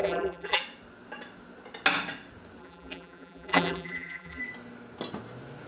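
Knocks as a dish is set inside a Samsung over-the-range microwave, the door shutting with a sharp clunk, a few short keypad beeps, then the oven starting and running with a steady low hum.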